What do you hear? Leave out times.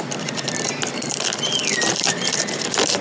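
Clicks, knocks and scraping of hands handling a mud-caked desktop motherboard as the CPU cooler is pried off and the RAM sticks are pulled from their slots, with high squeaks among them.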